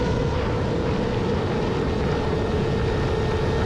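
A steady, even hum at one constant pitch over a low rumble, with no change in loudness.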